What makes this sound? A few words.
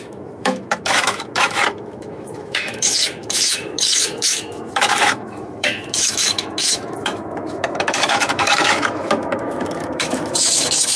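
trowel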